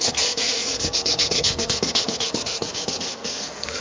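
Wet sandpaper rubbed by hand over a car's plastic side-mirror housing in quick back-and-forth strokes, sanding down peeling clear coat.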